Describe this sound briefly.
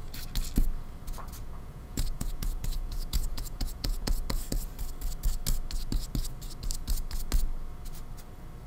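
Flat paintbrush stroking acrylic paint onto paper: a dry, scratchy rubbing in quick repeated strokes, with a few brief pauses.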